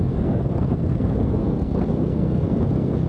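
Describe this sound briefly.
Wind rushing over the microphone on a moving Honda motorcycle, loud and steady, with the bike's engine and the motorcycles around it running underneath.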